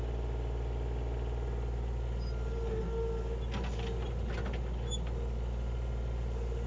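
Kubota KH-60 mini excavator's diesel engine running steadily under work, with a higher whine coming and going and a few knocks about three and a half to four and a half seconds in.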